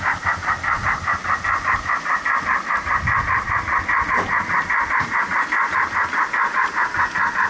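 OO gauge model steam locomotive's onboard sound playing steady exhaust chuffs, about five or six beats a second, through a small speaker as it runs.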